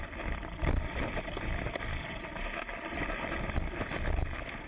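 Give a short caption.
Skis running through deep powder snow, heard from a camera mounted on the ski: a steady, loud rushing with heavy low rumble and wind buffeting the microphone.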